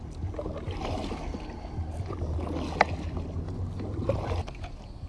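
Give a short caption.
Kayak paddle strokes: the blades dip and splash in the water, over a steady low rumble.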